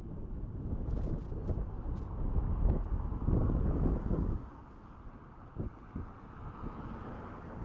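Wind buffeting the microphone with a heavy low rumble that eases off about four and a half seconds in, followed by a car driving past close by with tyre noise on the road.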